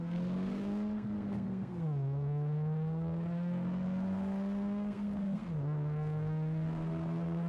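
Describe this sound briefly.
Car engine accelerating through the gears: its pitch climbs.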